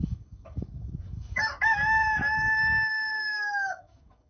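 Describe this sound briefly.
Burning firewood crackles and pops under the grill.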